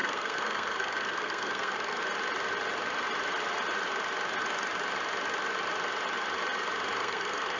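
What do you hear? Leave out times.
Film projector running: a steady mechanical whir and clatter with a constant whine.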